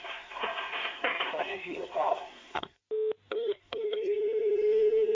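Voices over a telephone line for about three seconds, then a click as the call is hung up, followed by a telephone line tone: three short beeps and then a steady tone that cuts off suddenly.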